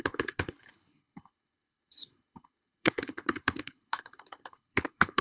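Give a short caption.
Typing on a computer keyboard.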